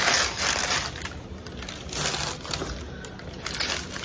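Gift wrapping paper crinkling and rustling as it is handled and pulled from a cardboard box. The rustle is loudest for about the first second, then comes in a few shorter, fainter bursts.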